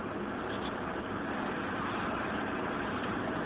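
Steady engine and road noise heard inside the cabin of a moving car, with no change in pitch or level.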